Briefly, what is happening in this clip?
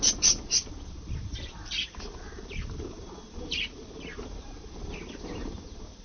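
A flock of budgerigars chirping, many short high calls often coming in quick clusters, mixed with wing flapping as they flutter about.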